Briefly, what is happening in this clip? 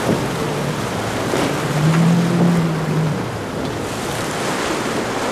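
Outboard engines of boats running through rough inlet waves, with surf and wind throughout.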